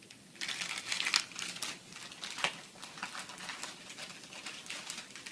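Gift-wrapping paper crinkling and tearing as a small present is unwrapped by hand: a run of crackles that starts about half a second in and is busiest for the next second.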